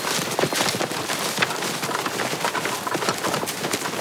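Footsteps of several people crunching through dry fallen leaves and twigs on a dirt path: a dense, irregular patter of crackles.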